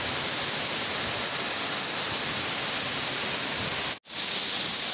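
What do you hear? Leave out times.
Steady rushing of a waterfall pouring into its plunge pool.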